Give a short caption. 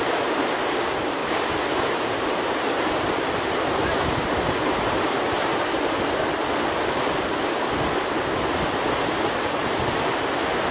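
Steady rush of whitewater pouring through a river hole, a continuous even roar of churning water.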